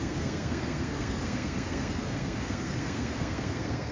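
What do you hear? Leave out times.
Waterfall swollen by heavy rain, its white water running with a steady, full rushing noise.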